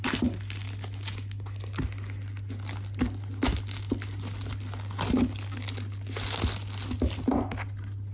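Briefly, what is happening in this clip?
Plastic shrink-wrap being torn and crinkled as it is pulled off a boxed set of canvases.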